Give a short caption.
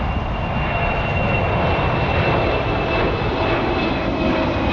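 Jet airliner engines passing near the airport: a loud, steady rumble with a high whine that slowly falls in pitch.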